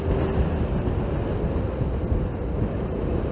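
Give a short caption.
Wind rushing over the microphone of a motorcycle at cruising speed, with the Honda GTR150's single-cylinder engine running steadily underneath, its pitch drifting a little. The engine is new and being run in.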